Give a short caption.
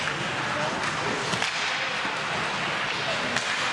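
Ice hockey play in a rink: skates scraping over the ice, with sharp clacks of sticks and puck now and then, over a steady hiss of arena noise.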